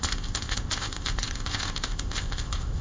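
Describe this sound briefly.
Stickerless plastic 3x3 Rubik's cube being turned by hand: rapid, irregular clicking and clacking of the layers as they rotate.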